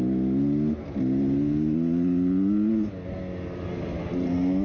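Beta X Trainer 300 two-stroke dirt bike engine pulling hard, its note climbing, breaking briefly about a second in and again near three seconds, then picking up at a lower pitch and climbing again.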